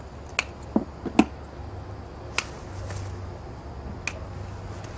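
About six sharp clicks and knocks, spread irregularly and loudest about one and a half seconds in, from hands working at coax cable fittings and clips at a cable box. A low steady hum runs behind them.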